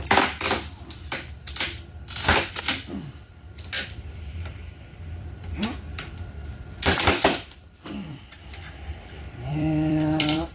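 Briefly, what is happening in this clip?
Chain snap cutter being levered tight around a Keokuk geode: an irregular string of sharp clicks and cracks from the chain links biting into the rock's shell as pressure builds to split it.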